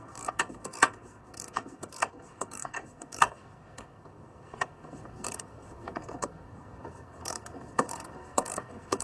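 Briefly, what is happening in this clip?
Headlight aiming adjuster on a 2005 Toyota Camry being turned with an 8 mm ratcheting wrench.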